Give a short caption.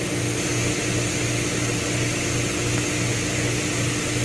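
Steady electrical hum of running aquarium equipment, a constant buzzing drone with a faint hiss over it.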